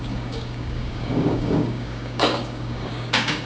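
Soft wet squelching from a sauce-covered pig foot handled in a black gloved hand, with two short sharp clicks about two and a half and three and a half seconds in, over a faint steady low hum.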